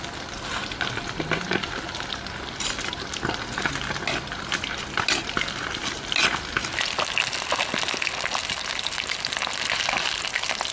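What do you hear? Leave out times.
Fish deep-frying in hot oil in a wok, a dense steady sizzle.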